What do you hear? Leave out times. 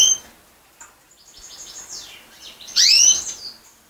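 European goldfinches calling.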